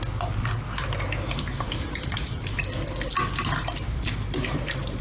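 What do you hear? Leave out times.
A bare hand kneading raw chicken pieces in a wet marinade in a pot: faint, irregular wet squelches and small smacks.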